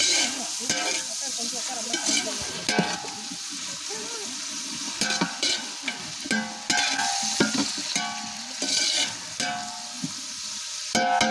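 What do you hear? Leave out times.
Sliced onions and green chillies sizzling steadily in hot oil in a large aluminium pot, with a metal ladle clinking and scraping against the pot as they are stirred: onions being sautéed toward golden brown as the base for chicken biryani.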